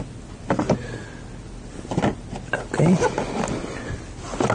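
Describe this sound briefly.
Light clicks and taps of handling, scattered through a quiet small room.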